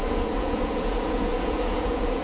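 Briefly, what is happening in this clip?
New York City subway train heard from inside the car as it runs between stations: a loud, steady rumble with the clatter of the wheels on the track.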